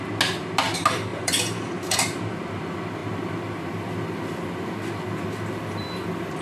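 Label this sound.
frying pan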